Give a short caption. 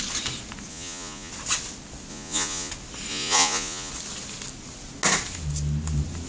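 Small rubber tyres and plastic hubs of a toy jeep being handled and pressed together by gloved hands: scattered sharp clicks and knocks.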